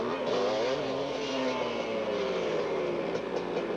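Dirt bike engines revving as riders approach, the pitch rising and falling with the throttle and drifting lower over the last few seconds.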